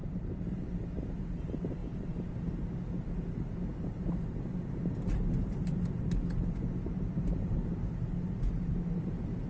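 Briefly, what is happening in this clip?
Steady road and tyre rumble inside the cabin of a moving Toyota Prius Prime.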